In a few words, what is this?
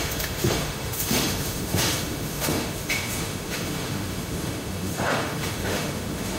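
hand tools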